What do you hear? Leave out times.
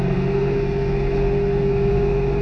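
New Holland farm tractor's diesel engine running at a constant speed while tilling, a steady hum with one strong even tone that does not change.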